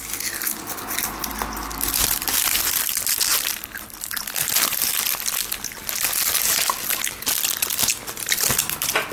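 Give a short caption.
Food packaging being handled and opened, crinkling and tearing in quick irregular crackles that swell and ease off several times.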